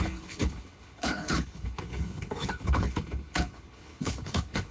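Cooking gear being handled: a metal baking pan and a portable camp stove-oven taken out of storage and set down, giving about nine irregular knocks and clunks.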